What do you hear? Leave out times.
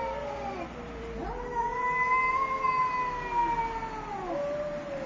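Two cats yowling in a close standoff: long, drawn-out caterwauls, the territorial threat calls of street cats facing off.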